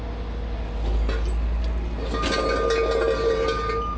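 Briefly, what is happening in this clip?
Heavy truck diesel engine running with a steady low rumble.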